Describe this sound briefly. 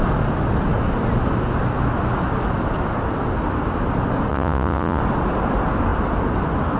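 Steady city street traffic noise. One motor vehicle passes close by.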